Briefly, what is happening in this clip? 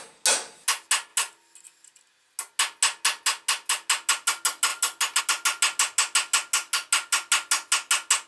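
Hammer blows on a cape chisel cutting a slot into a round steel shaft held in a vise.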